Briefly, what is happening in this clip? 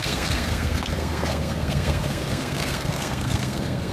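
Water splashing and rushing along the hull of an outrigger sailboat under way, with wind rumbling on the microphone.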